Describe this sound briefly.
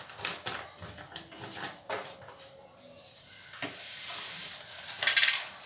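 Rustling and crinkling of a roll of galash (phyllo) pastry sheets and its wrapping being unrolled by hand on a steel tray, with light knocks against the tray.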